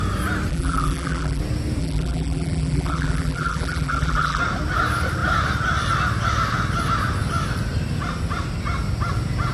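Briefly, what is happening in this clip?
Crows cawing in repeated series of short calls.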